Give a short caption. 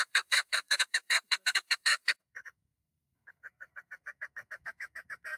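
Female chukar partridge calling in long runs of rapid, evenly repeated chattering notes.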